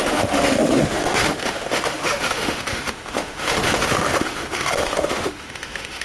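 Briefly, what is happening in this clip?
Clear plastic packaging crackling and crinkling as it is pulled open and handled, with several sharp clicks.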